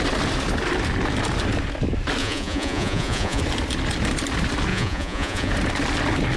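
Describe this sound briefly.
Mountain bike rolling fast over dry fallen leaves on a dirt trail: a steady rumble of tyre noise and leaf crunch, with many small clicks and knocks from the bike over bumps.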